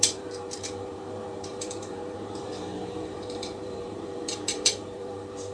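A few scattered light clicks and taps of a metal spoon and a metal star-shaped cookie cutter against a ceramic platter as the cutter is worked loose from the salad, the sharpest just after the start and about four and a half seconds in. A steady hum runs underneath.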